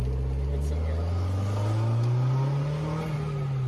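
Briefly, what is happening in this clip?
Turbocharged 3S-GTE inline-four of a Toyota MR2 SW20, running through an aftermarket cat-back exhaust.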